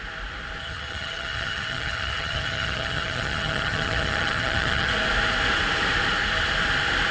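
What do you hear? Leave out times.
Wind rushing hard over the camera microphone during a fast descent, growing steadily louder as the airspeed builds, with a faint steady whistle in it.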